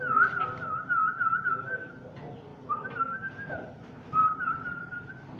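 Whistling: three warbling, trilled whistled phrases, the first and longest lasting about two seconds, then two shorter ones about a second apart.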